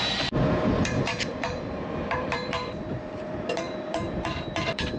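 Plasma cutter cutting slots in quarter-inch steel plate: a steady hiss with a faint whine, broken by irregular sharp cracks and metallic clicks.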